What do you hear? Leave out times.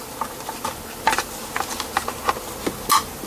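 Hands working the plastic hose and water-line fitting at the back of an RV toilet's flush valve: a string of small sharp clicks and knocks.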